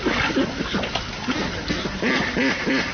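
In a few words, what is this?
duck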